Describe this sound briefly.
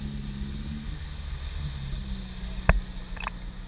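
Off-road jeep's engine running steadily at low revs as it drives through shallow floodwater, with water churning and splashing around its wheels.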